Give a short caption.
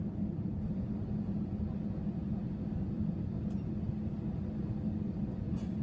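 Steady cabin rumble inside a jet airliner on final approach: the wing-mounted turbofan engines and airflow, with a steady low hum.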